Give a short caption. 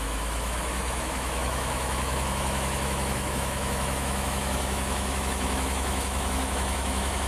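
Stationary engine that drives a band sawmill, running steadily with a low hum.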